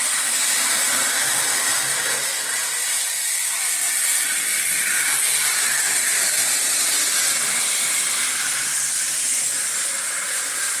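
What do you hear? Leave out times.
Lionel three-rail model trains, a Rock Island diesel switcher among them, running on the layout: a steady whir of electric motors and wheels on metal track, with a strong hiss.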